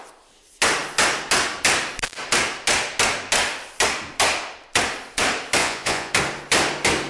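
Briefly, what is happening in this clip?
Repeated hammer blows knocking a patio door's interlock strip back onto the panel.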